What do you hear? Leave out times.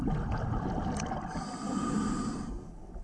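Scuba diver breathing through a regulator underwater: hissing inhalations and rumbling, gurgling bursts of exhaled bubbles, repeating in slow cycles.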